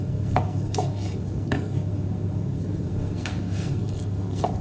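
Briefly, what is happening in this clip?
Kitchen knife slicing through a stuffed rolled rabbit saddle, the blade knocking sharply on the wooden cutting board a few times in two groups, with a scraping stroke between them, over a steady low hum.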